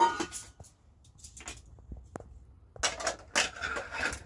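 Long flat metal kebab skewers clinking and clattering against each other as they are handled. There is a sharp clink just after the start, a few light taps, then a quick run of rattling near the end.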